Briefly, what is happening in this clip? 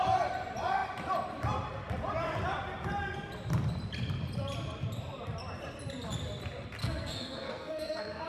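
Live basketball game in a large gym: the ball bouncing on the hardwood court and a few short high sneaker squeaks, over constant indistinct talk from players and the sparse crowd.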